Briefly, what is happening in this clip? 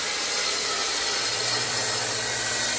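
Light scattered knocks and clicks of a square and guide rail being handled on a wooden panel.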